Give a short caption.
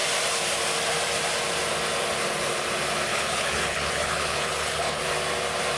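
Bobcat S250 skid steer loader running, its turbocharged diesel engine at a steady speed while the machine drives about and works its loader bucket.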